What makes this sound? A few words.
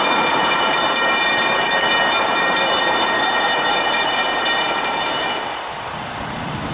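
crossing bell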